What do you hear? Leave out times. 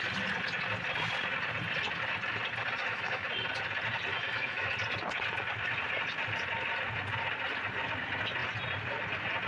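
Hands working a small plastic plumbing fitting onto a water pipe: scattered small clicks and knocks over a steady hiss.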